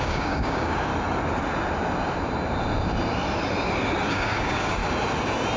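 Sharper Image Lunar 14.4-inch quadcopter's propellers whirring in flight, mixed with wind noise buffeting the microphone in strong gusts; the whir swells a little about three and a half seconds in.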